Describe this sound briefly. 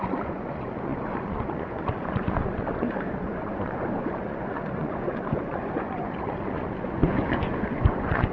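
Shallow creek water rushing over a gravel bed, with wind buffeting the microphone.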